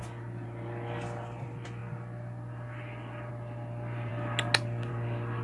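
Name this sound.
cat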